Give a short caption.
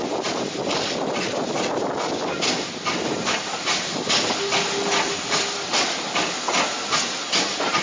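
Steam-hauled heritage train running at speed, heard from a carriage window: a steady rumble and rush of running noise, with wheels clicking over the rail joints and pointwork throughout.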